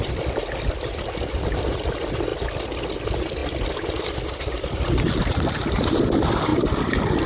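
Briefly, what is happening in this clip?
Water trickling and pouring steadily.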